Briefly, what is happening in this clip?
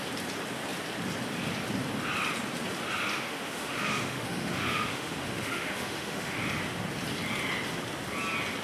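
Steady rain falling, a constant hiss of water.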